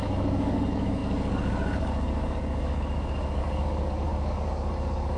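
Harley-Davidson Street Bob's Milwaukee-Eight 114 V-twin with an aftermarket exhaust, running steadily at low speed with an even, deep pulse. The exhaust note echoes off the concrete bridge walls.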